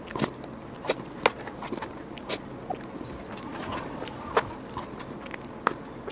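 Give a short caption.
Close-miked wet mouth sounds of eating soft whipped-cream cake.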